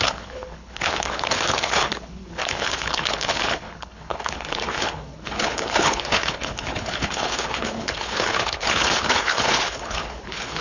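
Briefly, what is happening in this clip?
Hands crinkling and rustling something right next to the microphone, in irregular bursts with short pauses between them.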